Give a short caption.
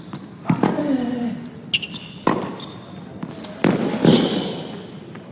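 Tennis rally.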